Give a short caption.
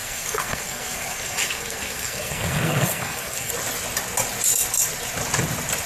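Eggs and sliced onions sizzling quietly in a nonstick double-sided frying pan on a gas burner.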